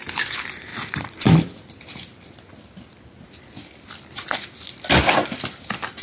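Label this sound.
rustling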